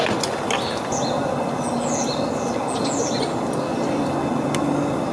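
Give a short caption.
Small birds chirping faintly, short high calls, some falling in pitch, over quiet outdoor background.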